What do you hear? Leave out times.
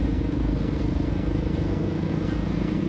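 Dirt bike engine running at steady revs.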